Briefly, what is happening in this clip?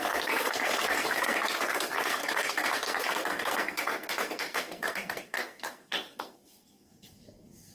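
A small crowd applauding.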